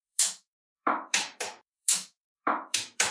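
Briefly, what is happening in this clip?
Magnetic balls clicking and snapping together in quick clusters of sharp clicks.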